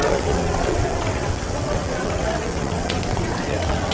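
Pedestrian street ambience: a steady murmur of indistinct voices from people around, with footsteps and a few light clicks.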